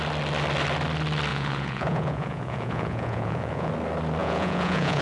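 Propeller aircraft engines running at high power, a steady drone, with an abrupt shift in the sound about two seconds in.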